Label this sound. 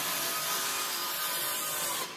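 circular saw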